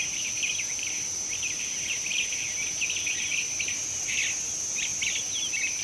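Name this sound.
insects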